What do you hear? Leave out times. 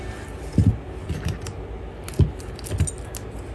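Handling noise from loose servo wires and small parts on a workbench: scattered light clicks and rustling, with a few dull knocks.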